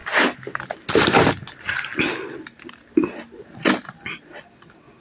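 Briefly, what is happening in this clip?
Close-up mouth sounds of someone biting and chewing a lump of half cornstarch, half plain ice.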